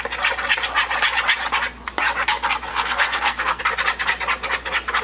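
A fork whisking a thick mayonnaise dressing in a bowl: quick, rhythmic wet scraping strokes, several a second, with a brief pause about one and a half seconds in.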